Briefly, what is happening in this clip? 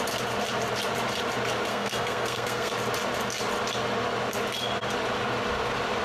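Diced chicken sizzling in a skillet on the stove, with scattered pops and crackles over a steady hum.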